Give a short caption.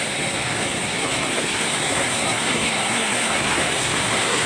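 Sawmill band saw running with a loud, steady, unbroken noise.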